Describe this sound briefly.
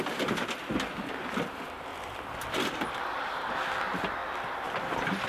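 Gear being handled and shifted in a vehicle's cargo area: repeated knocks and clunks over rustling plastic bags and packing noise.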